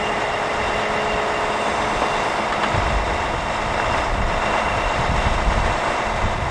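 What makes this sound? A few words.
machine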